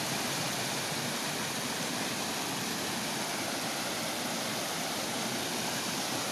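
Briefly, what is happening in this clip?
Small waterfall pouring over rock ledges into the pool below: a steady rush of falling water, so loud it is called noisy.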